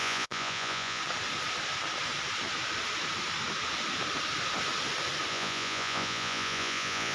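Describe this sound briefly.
Steady rush of water from a rocky forest stream and waterfall.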